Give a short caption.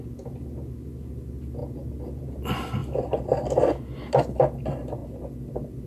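Hands working wires and a soldering iron inside an opened filament dryer's housing.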